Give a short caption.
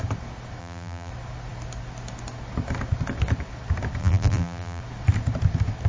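Typing on a computer keyboard in short runs of keystrokes separated by pauses, over a faint steady low hum.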